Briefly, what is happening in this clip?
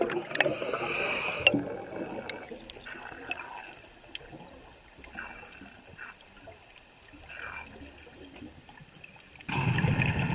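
Scuba diver breathing through a regulator underwater: several bursts of exhaled bubbles rumbling and gurgling, with shorter, brighter hissing inhalations through the regulator between them.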